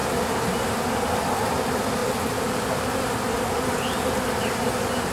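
A swarm of honeybees buzzing steadily around an open hive box, a continuous even hum.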